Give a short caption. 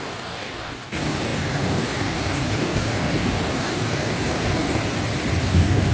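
Heavy rain and hail pouring down, a steady dense hiss.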